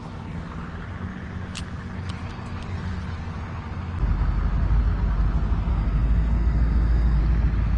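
Truck engine idling with a steady low hum. About halfway through, a much deeper, louder rumble sets in and holds.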